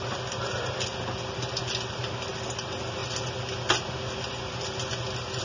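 Large kitchen knife cutting slits into small whole trout on a foil-lined tray: faint scattered clicks and crunches as the blade goes through skin and bone and touches the foil, with one sharper click about four seconds in, over a low steady hum.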